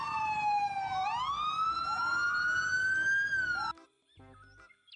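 Police car sirens wailing, more than one at once: the loudest slides slowly down in pitch, swings back up and holds, while another keeps rising over it. They cut off suddenly about four seconds in.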